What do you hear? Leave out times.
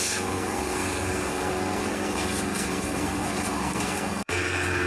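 Steady low mechanical hum with several steady tones, shifting at each cut.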